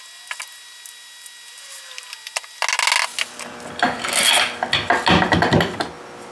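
Iron pipe clamps clanking and rattling as they are handled and fitted across a freshly glued wooden chair frame: a loud burst of clatter about two and a half seconds in, then a run of knocks and rattles over the next few seconds.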